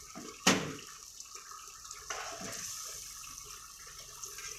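Chicken and tomato gravy sizzling in a black iron karahi on a gas burner, with a steady hiss. A metal ladle strikes the pan once, sharply, under a second in. From about halfway through, stirring and scraping with the ladle makes the noise a little rougher.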